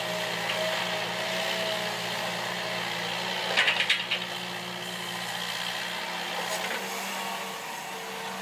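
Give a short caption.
Hitachi EX120 hydraulic excavator working, its diesel engine running steadily under load. A higher whine rises and falls several times as the machine digs and swings, and sharp metallic clanks sound now and then, several of them in all.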